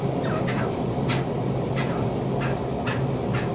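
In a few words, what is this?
francolin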